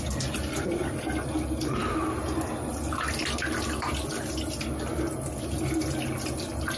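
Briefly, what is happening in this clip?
Bathroom sink tap running while water is splashed onto the face in handfuls, with irregular splashes and drips over the steady flow.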